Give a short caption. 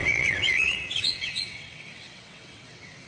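Birds chirping.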